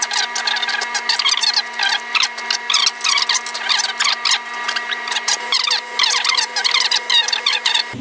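A man's talking played fast-forward, turned into rapid, high, squeaky chatter over a steady hum.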